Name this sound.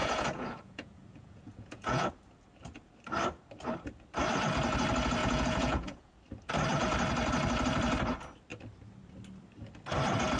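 outboard motor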